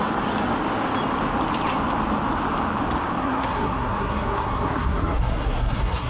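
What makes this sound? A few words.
sports car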